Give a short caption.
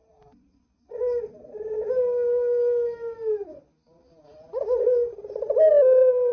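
A puter (domestic ringneck dove) cooing in full voice.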